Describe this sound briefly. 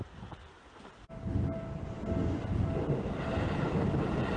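A Seibu 20000 series electric train passing close by.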